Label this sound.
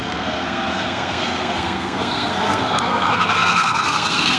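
race cars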